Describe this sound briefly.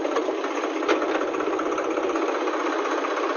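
Swaraj 735 FE tractor's diesel engine running under way, pulling a trailer.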